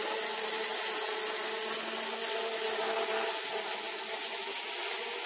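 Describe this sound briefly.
Corded angle grinder with a diamond blade cutting cement board (USG Durock): a steady high motor whine over a gritty grinding hiss.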